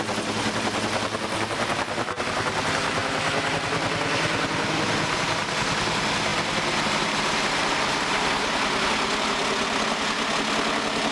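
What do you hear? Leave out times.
Bell UH-1 Huey-type helicopter running steadily in flight, its rotor beating rapidly over a constant turbine whine.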